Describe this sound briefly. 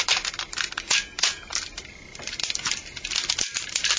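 Hard plastic parts of a Transformers Energon Tidal Wave toy clicking and snapping in clusters of quick clicks, with short pauses between, as its three ship sections are fitted together into one combined vehicle.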